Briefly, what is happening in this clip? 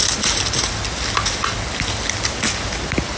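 Footsteps in dry leaves and twigs: a scattered series of faint crackles and sharp clicks at an uneven pace, over a faint low rumble.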